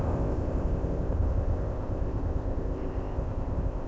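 Motorcycle riding at steady speed in city traffic: engine running under a heavy, even rush of wind and road noise on the rider's camera microphone.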